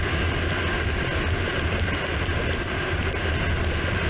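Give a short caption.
Steady wind rush and low rumble buffeting an action camera's microphone on a road bike coasting fast downhill on asphalt.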